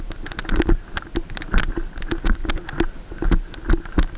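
Camera-wearer's own movement noise: irregular knocks, clicks and rustles, several a second, with louder thuds about every half second, as he moves on foot carrying his gear.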